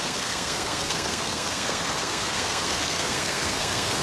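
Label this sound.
rain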